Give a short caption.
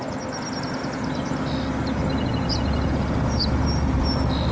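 Songbirds singing: rapid high trills and short chirps, over a steady low rumble.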